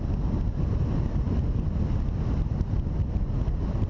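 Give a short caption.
Wind noise from the airflow of a hang glider in flight blowing across a glider-mounted camera's microphone: a steady, loud, low rumble with no pauses.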